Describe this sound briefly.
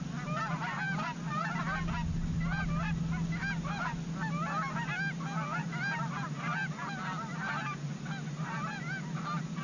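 Flock of Canada geese honking.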